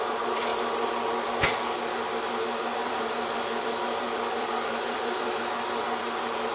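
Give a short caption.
Aluminum sheet being bent in a hand-operated sheet-metal brake: a handful of sharp metallic clanks.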